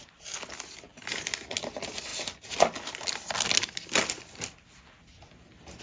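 Hands rummaging for earring backs: irregular small clicks and rustling that die away about four and a half seconds in.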